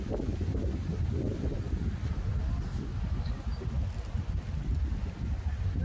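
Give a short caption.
Outdoor park ambience dominated by a low, uneven wind rumble on a handheld phone's microphone.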